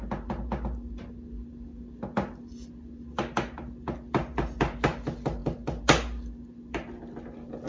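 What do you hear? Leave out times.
A knife cutting through chilled cake, its blade tapping the hard surface underneath in short rapid runs of taps, with pauses between the runs.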